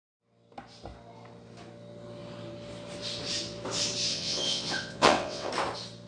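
Placemats being laid out and smoothed by hand on a cloth-covered table, a soft repeated swishing and rustling, with one sharp knock about five seconds in, over a steady low hum.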